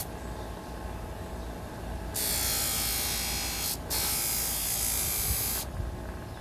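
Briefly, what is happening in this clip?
Motor-driven buffing wheel running steadily while a steel knife blade is pressed against it, charged with white compound, for the final polish.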